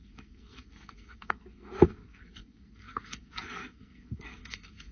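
Hands handling a deck of cards and a small paper guidebook: a soft knock about two seconds in, a few light clicks, then paper rustling as the booklet is opened and its pages turned.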